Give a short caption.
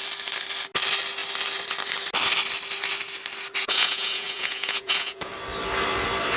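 Stick (shielded metal arc) welding: the electrode's arc crackling and sizzling as a bolt is welded onto a steel plate, with several very brief breaks.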